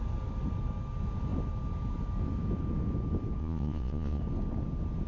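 Wind buffeting the microphone of a pole-mounted camera on a moving car: a steady low rumble mixed with road noise. A faint steady high tone runs underneath.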